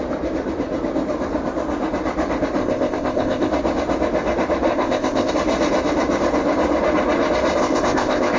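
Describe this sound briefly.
Small steam tank locomotive pulling a passenger train, its rapid steady running growing louder as it approaches and passes.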